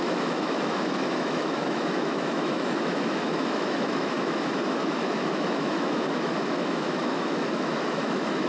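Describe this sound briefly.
Fast-flowing river water rushing steadily, an even hiss with no single splashes standing out.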